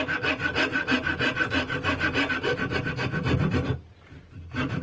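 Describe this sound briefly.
A flat hand file rasping a wooden handle blank held in a bench vise, in quick, even back-and-forth strokes.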